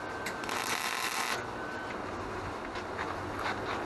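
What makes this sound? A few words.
MIG welder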